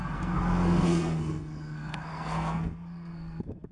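A motor vehicle's engine and road noise, loud with a steady low hum, dying away about three seconds in.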